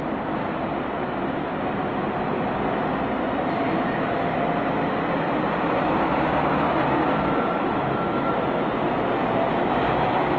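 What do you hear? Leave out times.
Five-axle Liebherr LTM 1220-5.2 all-terrain mobile crane driving past: its diesel engine rumble and tyre noise grow louder as it approaches.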